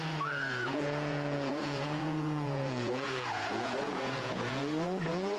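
Ford Sierra Cosworth rally car's turbocharged four-cylinder engine running hard at racing pace. Its pitch falls and climbs again several times as the driver lifts off and changes gear while the car pulls away.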